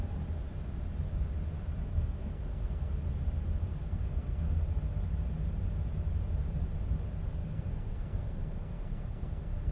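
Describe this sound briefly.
Cockpit noise of an Airbus A220 on its takeoff roll: a loud, steady low rumble of the engines at takeoff thrust and the wheels running on the runway.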